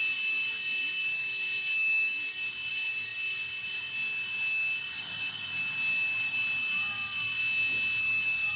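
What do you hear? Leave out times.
Water jetting from an opened street fire hydrant, heard as a hiss of spray.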